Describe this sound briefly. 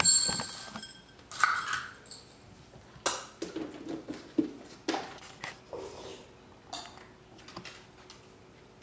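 Wooden spoon and chopsticks tapping and clinking against a ceramic soup bowl.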